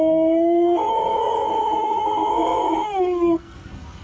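Husky howling: one long howl that rises slowly in pitch, turns rougher and fuller about a second in, then slides down and breaks off shortly before the end.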